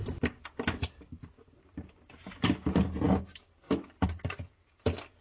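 Irregular plastic clicks and knocks from a Samsung refrigerator's ice maker unit being handled and plugged into its wiring connector, thickest near the middle.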